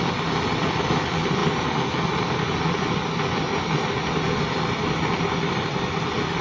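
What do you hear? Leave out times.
Portable gas-cartridge blowtorch burning with a steady, continuous rushing hiss of the flame.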